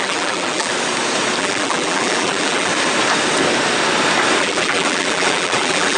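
Steady rushing noise, growing slightly louder, with a few faint light clicks about a half, one and a half, three and five seconds in.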